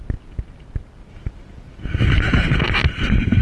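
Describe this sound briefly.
Handling noise at an ice-fishing hole: rustling and crunching of slush and ice, with many sharp clicks and knocks.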